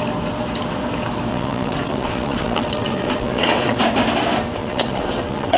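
Ramen noodles being slurped, loudest about three seconds in and lasting about a second, over a steady hum of background noise. There are a few light clicks near the end.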